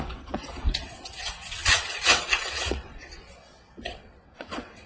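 Trading cards and pack wrappers handled on a table: light clicks and slides of cards, with a louder papery rasp, like a wrapper tearing, lasting about a second around two seconds in.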